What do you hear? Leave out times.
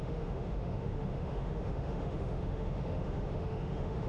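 Steady engine and road noise inside the cab of a conventional semi-truck cruising at highway speed, a constant low rumble with no change in pitch.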